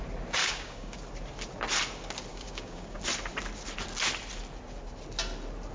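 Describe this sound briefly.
Photographs being torn up.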